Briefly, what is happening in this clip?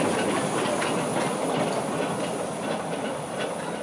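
Small tank steam locomotive running slowly past at close range, hissing steam with scattered clanks.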